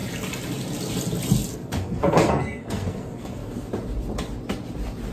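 Kitchen sink tap running while hands are washed under it. About two seconds in there is a brief louder splash and the running water stops, followed by a few light knocks.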